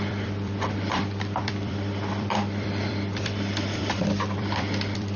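Light, irregular plastic clicks and taps, about a dozen, as a plastic pry tool works at the edge of a Lenovo Ideapad 100-15IBD laptop keyboard and keys click under the hand. A faint steady low hum lies underneath.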